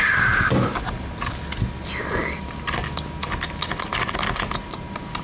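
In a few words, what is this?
toy handling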